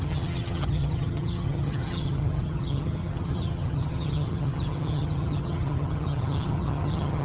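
Wind buffeting the microphone in a low rumble, with small birds chirping in short, falling chirps again and again, and close-up chewing.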